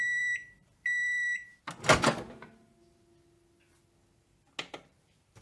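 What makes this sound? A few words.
microwave oven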